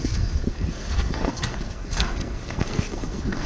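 Footsteps crunching on the river-stone shore, a step roughly every three-quarters of a second, over a heavy low rumble of wind buffeting the microphone.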